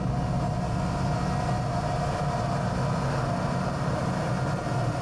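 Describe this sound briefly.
Historic passenger train cars rolling slowly past at close range: a steady, even rumble and hum with a thin steady tone above it and no sharp knocks.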